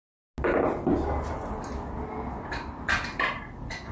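After a brief dead silence, handling noise of a jar of wood stain: its screw lid being twisted off and set down on the table, with a few short knocks about half a second in and again about three seconds in.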